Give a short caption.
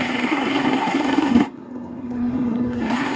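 Wood lathe running with a steady hum while a hand chisel is held against the spinning wooden cylinder, its cutting a scraping rasp that comes and goes over several passes.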